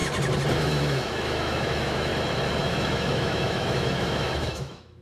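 A 2002 Sea-Doo GTX DI personal watercraft's Rotax two-stroke direct-injection twin starts instantly and runs steadily for about five seconds, then is shut off near the end.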